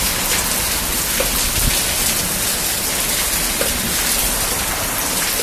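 Heavy rain falling steadily onto flooded ground and a wet tiled floor, an even hiss of drops splashing into standing water.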